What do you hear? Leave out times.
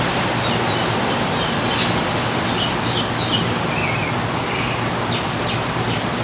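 1980s Moss Heirloom Olympus ceiling fan running steadily: a low motor hum under the even rush of its spinning blades. Faint bird chirps come and go in the background.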